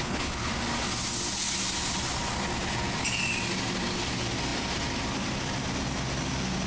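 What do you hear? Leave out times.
A KAI diesel locomotive's engine drones steadily as the locomotive and its stainless-steel passenger carriages roll slowly past along the platform on arrival.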